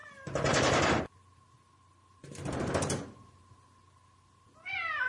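A cat meows twice, each a short falling call, one at the start and one near the end. Between the calls come two bursts of rapid rattling knocks from a glass-paned sliding door shaking in its frame, the first the loudest. A faint steady high tone runs underneath.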